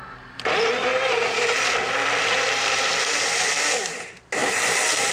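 Small personal blender chopping banana, blueberries and strawberries into milk for a smoothie. The motor starts about half a second in and runs for a few seconds with its pitch wavering under the load. It then dies away, and is switched on again for a second run near the end.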